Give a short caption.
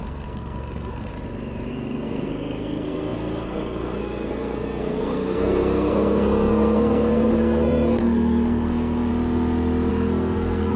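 Yamaha XT1200Z Super Tenere's 1200 cc parallel-twin engine pulling along a country road, its pitch rising as the bike accelerates and dropping back several times as it shifts gear.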